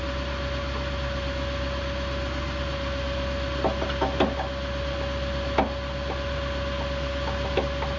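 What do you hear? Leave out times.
Woodland Mills HM130 portable band sawmill running steadily, with a steady whine that breaks off a few times. Scattered sharp wooden knocks sound over it.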